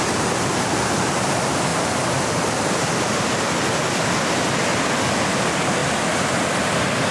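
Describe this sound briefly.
Steady rush of a river cascade, white water tumbling down over rock ledges and boulders.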